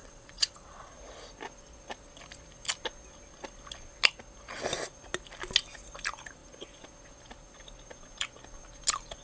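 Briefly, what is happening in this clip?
Close-miked mukbang eating of spicy instant noodles and mushrooms: chewing and biting with many small wet clicks and smacks.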